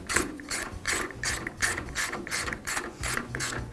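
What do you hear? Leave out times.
Ratchet wrench clicking steadily as it tightens the retaining nut that holds a drill press's quill return coil spring in its housing, keeping the tensioned spring from coming free.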